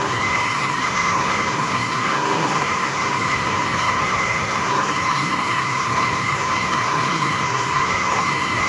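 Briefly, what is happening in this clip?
Circular looms weaving plastic-tape tube fabric for sacks, running at a steady speed: an even mechanical din with a constant high whine.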